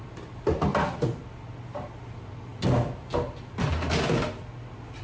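Hard plastic storage bin bumping and knocking against the shelf and sides of a wooden cabinet as it is pushed in. There is a cluster of knocks about a second in, the loudest knock about three seconds in, and a few softer bumps after it.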